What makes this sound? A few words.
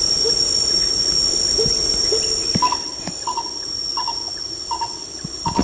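coucal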